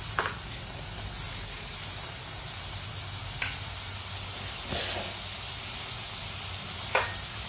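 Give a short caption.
Lemongrass-coated pork cutlets sizzling steadily in hot oil in a metal wok.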